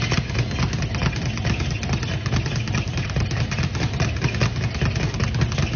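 A speed bag being punched rapidly, drumming against its wooden rebound platform in a fast, continuous rattle of hits.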